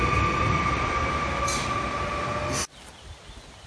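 PESA Elf electric multiple unit train approaching along a station platform: a steady rumble with a steady high whine over it. It cuts off suddenly a little under three seconds in, leaving a much quieter background.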